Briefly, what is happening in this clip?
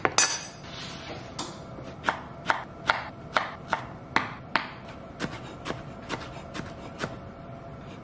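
Kitchen knife chopping fruit on a wooden cutting board.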